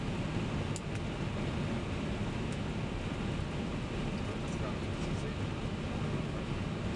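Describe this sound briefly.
Steady rush of airflow and engine noise in the flight deck of an MD-11F freighter on approach, with a few faint clicks.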